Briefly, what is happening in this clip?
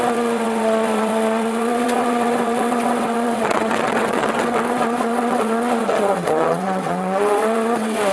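Nissan Silvia S14's engine heard from inside the cabin while drifting.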